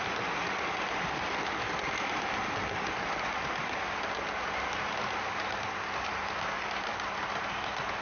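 HO-scale model passenger coaches rolling along the layout's track: a steady rolling rush with light, irregular clicks of the wheels over the rail joints and a faint steady hum underneath.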